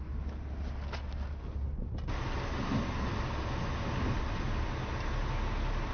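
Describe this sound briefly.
2007 Kenworth dump truck's diesel engine running with a steady low rumble and a few light clicks.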